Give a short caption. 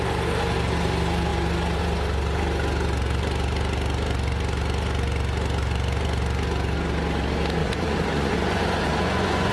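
2017 BMW F800GS Adventure's parallel-twin engine idling steadily just after start-up.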